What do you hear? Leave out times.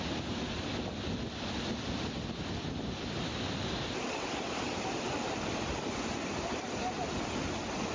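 Floodwater pouring steadily over a reservoir weir, a loud, even rush, with wind blowing on the microphone.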